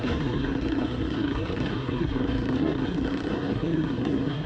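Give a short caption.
Enduro motorcycle engine running loudly and continuously, its pitch wavering up and down.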